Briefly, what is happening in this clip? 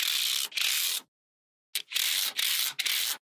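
Small magnetic balls rattling and clicking against each other in dense runs.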